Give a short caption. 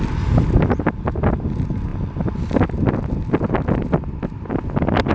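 Wind rushing and buffeting over the microphone of a road bike descending at speed, a loud low rumble with gusty thumps.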